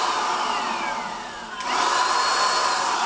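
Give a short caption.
Cordless electric paint sprayer running with a steady motor whine while spraying water-based polyurethane.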